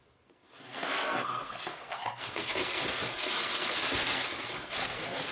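A cardboard shoebox being opened and its tissue paper rustling and crinkling as it is pulled back from a pair of canvas shoes, with a few light knocks against the box. The rustling starts about a second in and is loudest around four seconds in.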